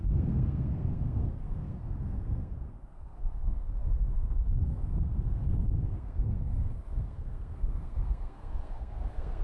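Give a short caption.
2021 Ford Bronco Wildtrak's 2.7-litre twin-turbo EcoBoost V6 idling.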